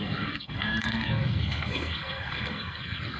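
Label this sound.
rooster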